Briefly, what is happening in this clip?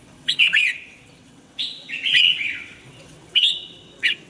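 Red-whiskered bulbul singing.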